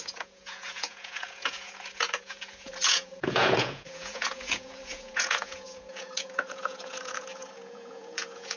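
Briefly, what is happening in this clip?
Leather being cut with a utility knife along a metal set square on a cutting mat: scrapes of the blade and many sharp clicks and clinks as the square and knife are handled and set down.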